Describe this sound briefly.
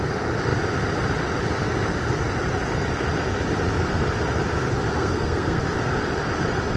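Portable gas camping stove burner hissing steadily under a pot of water.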